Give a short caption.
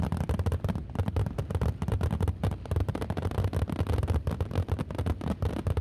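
Aerial fireworks barrage: shells bursting in rapid, unbroken succession with dense crackling and a low booming rumble.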